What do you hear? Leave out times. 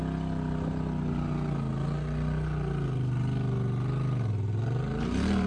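Polaris RZR XP 4 Turbo side-by-side's turbocharged twin-cylinder engine running at low revs as it crawls at a rock ledge, with a few sharp knocks of the machine against rock.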